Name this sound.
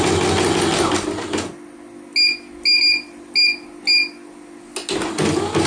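embroidery machine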